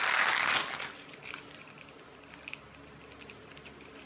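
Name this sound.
plastic bag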